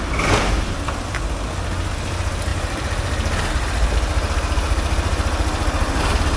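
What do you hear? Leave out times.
Kymco Super Dink 300i scooter's single-cylinder four-stroke engine idling, a steady fast low pulsing.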